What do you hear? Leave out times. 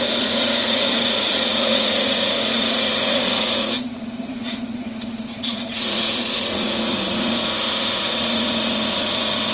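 Wood lathe running steadily with a turned spinning top on the spindle, as a parting tool cuts into the spinning wood to part it off, making a loud, high scraping hiss over the motor's hum.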